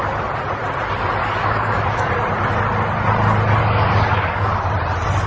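Road traffic on a nearby highway: a steady hum of engines and tyres that swells a little about halfway through.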